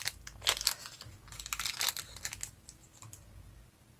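Shell buttons clicking against one another as they are handled and picked through: quick clusters of small clicks in the first second and again around two seconds in, then quieter.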